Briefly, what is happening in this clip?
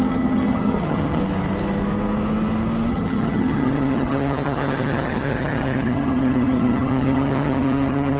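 Racing kart engine heard from on board at speed, running under load over a steady rush of noise.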